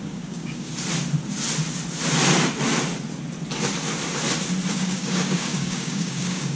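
Compressed wood shavings being pulled by the handful from a bale in a plastic bag and dropped into a trash can: repeated scratchy rustling of the shavings and the bag, over a steady low hum.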